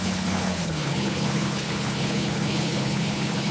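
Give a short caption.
Engine-driven hydraulic pump unit running steadily, being shut down after a pressure test.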